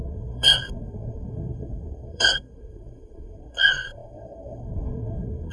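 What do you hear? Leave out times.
Siberian musk deer calling.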